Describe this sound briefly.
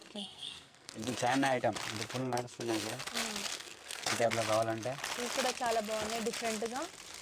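Clear plastic packets of hair clips crinkling and rustling as they are handled and laid down, under people talking.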